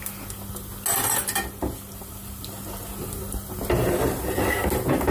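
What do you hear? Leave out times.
Metal cookware clanking as a pan is worked on the stove.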